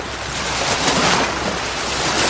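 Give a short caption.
Ocean surf breaking and washing on a beach, the noise swelling and ebbing.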